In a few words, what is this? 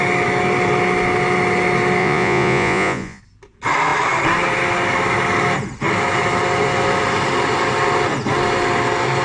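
immersion blender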